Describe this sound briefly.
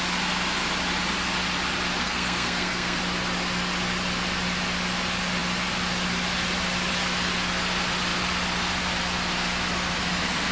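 Grow-room fans running: a steady airy rush with a constant low hum underneath.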